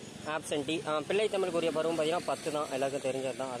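Speech only: one voice talking steadily in Tamil.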